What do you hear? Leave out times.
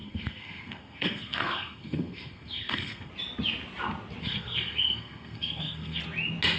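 Birds chirping in many short, falling calls, with a few sharp clicks of a metal spoon against the bowl as spice-coated ash gourd slices are stirred.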